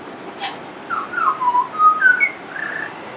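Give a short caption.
Pied butcherbird singing: a long run of short, clear whistled notes that slide up and down, delivered in phrases of a few notes with brief pauses between them.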